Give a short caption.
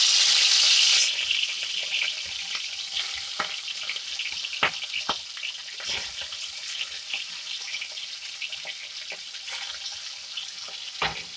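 Rohu fish steaks hitting hot oil.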